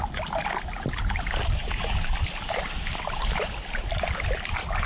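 Small waves lapping and splashing against the rocky lake shore, with a low wind rumble on the microphone.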